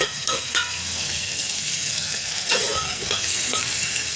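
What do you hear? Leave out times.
Sliced onions sizzling in hot oil in an aluminium pot while a metal spoon stirs them, scraping and clicking against the pot.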